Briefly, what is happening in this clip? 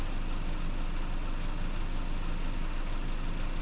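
Irisbus Citelis Line city bus's diesel engine idling steadily, heard from inside the passenger cabin.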